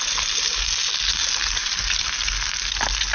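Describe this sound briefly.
An egg frying in oil in a pan, sizzling steadily with many small pops and crackles.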